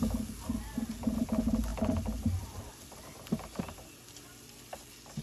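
Spatula stirring and scraping chopped bell peppers, onion and garlic around an oiled pan, in quick rubbing strokes, followed by a few sharp knocks about three and a half seconds in.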